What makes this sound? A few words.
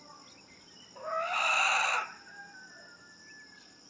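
rooster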